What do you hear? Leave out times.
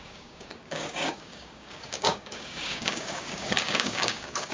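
A cardboard box being opened by hand: packing tape pulled at, cardboard flaps and box knocking and scraping in a string of sharp clicks and thuds.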